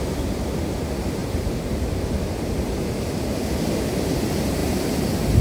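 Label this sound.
wind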